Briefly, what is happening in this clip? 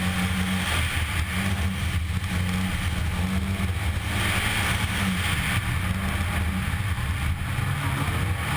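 Škoda Fabia R2 rally car's 1.6-litre four-cylinder engine driven hard, its pitch climbing and dropping in steps as the driver shifts up and down through the gears, over a steady rush of tyre and gravel noise, heard from inside the cabin.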